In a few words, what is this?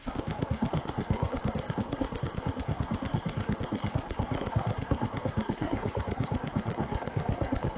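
motorcycle engine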